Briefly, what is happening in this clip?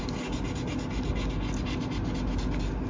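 A purple crayon rubbing on paper as an area is coloured in, near-continuous with a few short pauses.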